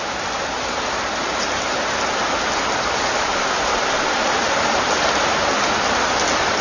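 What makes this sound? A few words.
rain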